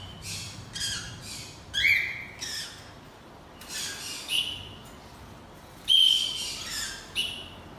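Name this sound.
parrot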